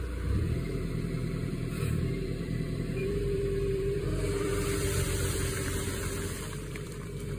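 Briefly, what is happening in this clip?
Spedo Fruipick tree shaker running clamped to a walnut trunk.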